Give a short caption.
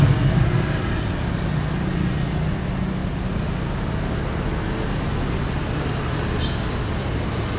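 Steady street traffic, mostly motor scooters and cars passing.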